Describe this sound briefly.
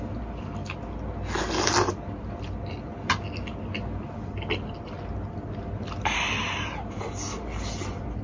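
Close-miked chewing of instant noodles and fish balls.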